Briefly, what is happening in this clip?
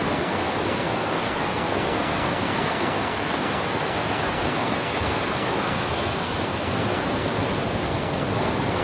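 Ocean surf breaking and washing around rocks: a loud, continuous rush of white water.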